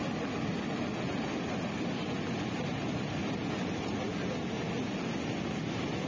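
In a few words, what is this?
floodwater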